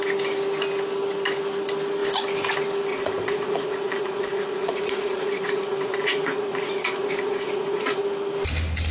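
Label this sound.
hand tools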